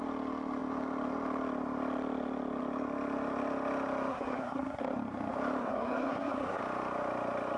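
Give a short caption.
Dual-sport motorcycle engine running at a steady road pace on a gravel forest track, heard from the rider's seat, its pitch easing and picking up a little now and then.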